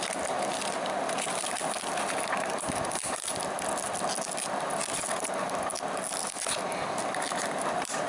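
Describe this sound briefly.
Thin plastic packaging crinkling and crackling as it is handled and pulled off the drive by hand.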